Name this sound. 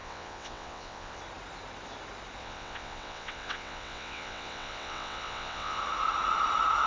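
electric train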